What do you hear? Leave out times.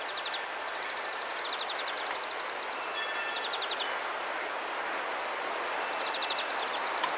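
Small songbirds calling.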